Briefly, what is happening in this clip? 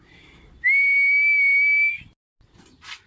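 Pigeon keeper whistling the feed call to his homing pigeons, the signal that food is coming.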